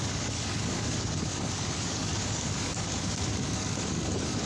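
Steady low rumble of a fishing boat under way, its engine and hull moving through the sea, with wind buffeting the microphone and a hiss of water spray.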